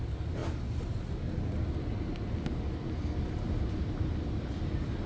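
Steady low rumble of a Bombardier BiLevel commuter coach rolling along the rails, heard from inside the passenger car, with a few faint clicks.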